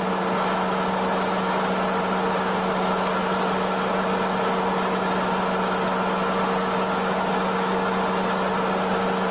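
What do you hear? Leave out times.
Kubota ARN460 rice combine harvesting, its engine and threshing machinery running in a loud, steady drone heard from inside the cab.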